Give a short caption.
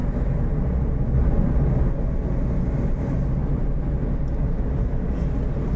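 Steady low engine and road rumble from inside a vehicle moving along a paved road, with a low hum.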